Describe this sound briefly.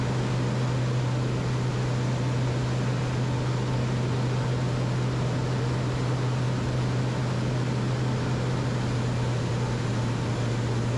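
DN Solutions Puma TT2100 CNC lathe spindle running steadily at speed with a loud steady hum and hiss while finish-turning the face and outside diameter of a part.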